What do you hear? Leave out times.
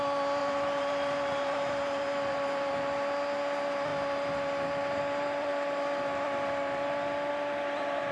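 Football TV commentator's goal cry: a rising-and-falling shout.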